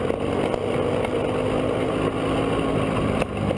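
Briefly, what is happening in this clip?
Dirt go-kart engine heard from on board at racing speed, its pitch rising and falling over and over as the throttle opens on the straights and backs off into the turns.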